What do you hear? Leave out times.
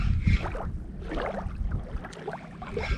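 Wind rumbling on the microphone, with small wind-driven waves lapping and splashing against a rocky shoreline.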